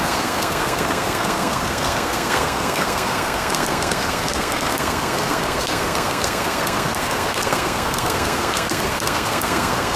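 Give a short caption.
Steady rain: an even hiss with scattered sharp drop ticks.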